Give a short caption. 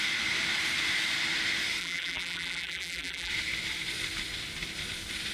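Inflatable boat under way: a steady motor hum under the hiss of rushing water and wind along the hull.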